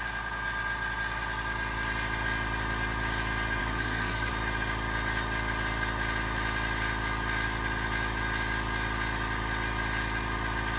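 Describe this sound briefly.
Anest Iwata FX7601 PIXIE oil-free air compressor running steadily, a constant motor-and-pump hum with a high whine on top.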